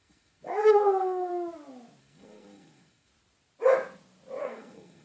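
A dog howling and "talking": one long howl that falls in pitch, starting just under half a second in, then a quieter, lower call, then two short yowls near the end.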